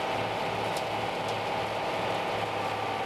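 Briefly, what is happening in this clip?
International 56 silo blower running steadily as chopped soybean straw is fed in and blown into the barn, with a rushing hiss. Under it is the even pulse of the tractor engines: the International 826 driving the blower by PTO and the Farmall M running the forage box unloader.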